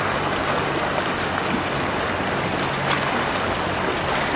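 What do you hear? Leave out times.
Steady wash of wind and sea water.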